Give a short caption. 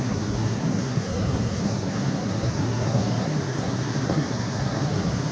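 Flash flood: muddy floodwater and debris rushing past in a steady, loud, deep rush.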